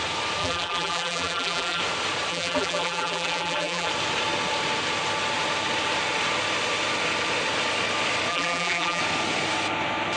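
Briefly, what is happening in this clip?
Tractor engine and a front-mounted sugar beet topper running steadily as it works through the beet rows: a dense, even machine noise with several steady whining tones.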